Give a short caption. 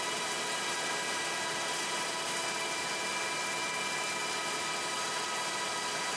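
Helicopter cabin noise in flight: a steady turbine whine of several tones over a dense, even rush of engine and rotor noise, unchanging throughout.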